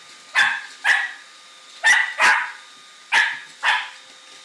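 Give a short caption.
Scottish Terrier puppy barking at a running iRobot Roomba 560 robot vacuum.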